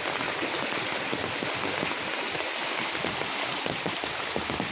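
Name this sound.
rain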